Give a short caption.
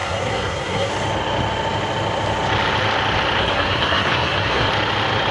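Pfaff Variomatic 6085 sewing machine running on its bobbin winder, filling a bobbin with thread.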